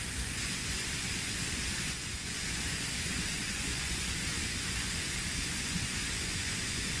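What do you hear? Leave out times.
Steady hiss of a flowing creek, with a faint high steady tone running through it.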